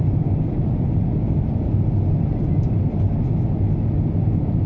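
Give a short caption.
Airbus A350-900 cabin noise heard from a window seat over the wing: the steady low rumble of its Rolls-Royce Trent XWB engines and the airflow past the fuselage in flight.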